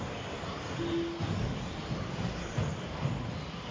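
Electric 1/10-scale RC stadium trucks with 13.5-turn brushless motors racing on a carpet track: a dense mix of motor whines rising as they accelerate and tyres rumbling on the carpet. A brief steady tone sounds about a second in.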